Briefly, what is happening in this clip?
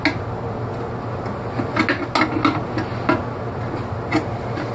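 Scattered clicks and taps from the housing of a Bell & Howell 8mm film projector as it is handled and pried at with a screwdriver. The back panel is stuck and will not open. The clicks come in small groups.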